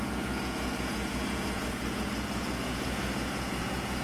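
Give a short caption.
Diesel engine of the Queen Emma pontoon swing bridge running steadily with a low, even chug as it drives the floating span open.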